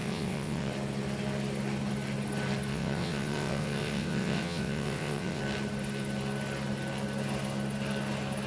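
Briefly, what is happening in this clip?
Helicopter overhead with a steady, loud rotor and engine drone as it lifts a long pipe on a sling line.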